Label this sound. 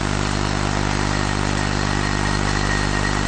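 hum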